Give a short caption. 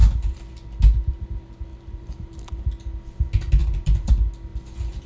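Typing on a computer keyboard: irregular keystrokes and clicks, some in quick runs, with a dull thud under each stroke.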